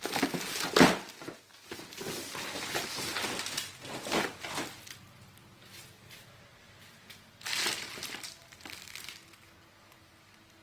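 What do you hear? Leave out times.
Clear plastic wrapping on ride-on toys crinkling as it is rubbed and pressed, in several bursts of crackling.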